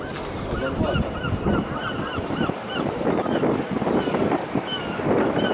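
Gulls calling in a rapid series of short, yelping calls over harbour background noise, with louder noisy bursts about three and five seconds in.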